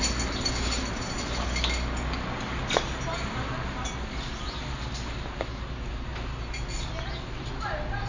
順全機車行, Jinlun, Taimali Township - Motorcycle repair shop
Motorcycle repair shop, Traffic sound, Bird cry
Binaural recordings, Sony PCM D100+ Soundman OKM II